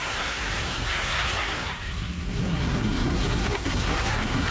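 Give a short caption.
Wind buffeting the microphone of a skier moving downhill, mixed with skis hissing over packed snow.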